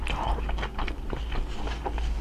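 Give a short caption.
Close-miked chewing of food, crunching bites and mouth sounds, with scattered sharp clicks and taps.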